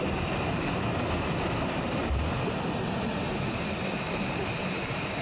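Small waterfall pouring into a rock pool: a steady rush of falling water, with one brief low thump about two seconds in.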